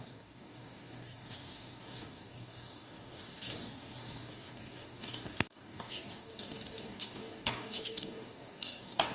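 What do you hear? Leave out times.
Small kitchen knife cutting muskmelon held in the hand.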